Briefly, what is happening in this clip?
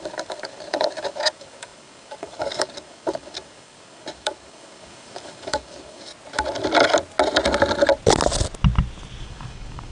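Thin wooden template battens being handled and fitted against a fibreglass hull mold: irregular light scraping and rubbing.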